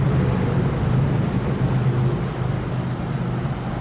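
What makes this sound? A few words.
police siren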